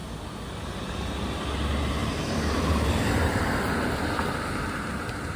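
A vehicle passing by: rumble and road noise swell over about two seconds, peak about three seconds in, then fade.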